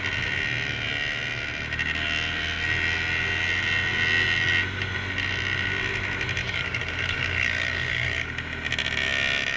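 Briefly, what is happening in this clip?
Off-road vehicle engine running steadily at trail-riding speed, a constant drone with little change in pitch.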